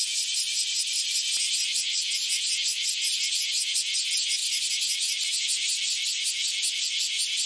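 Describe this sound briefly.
Cicada singing.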